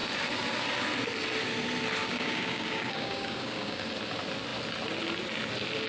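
Stir-fried rice noodles and bean sprouts sizzling and crackling steadily in a hot pan while they are tossed with a wooden spatula, a little quieter in the second half.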